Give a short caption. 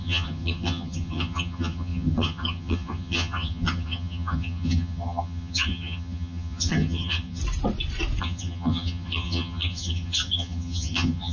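Close-miked chewing and wet mouth smacks of someone eating rice and fried pork by hand, with many short clicks and fingers working food on a steel plate.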